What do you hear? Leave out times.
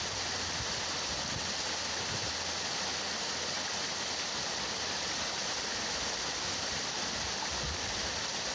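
Small landscaped waterfall tumbling over stacked boulders into a pond: a steady, even rush of falling and splashing water.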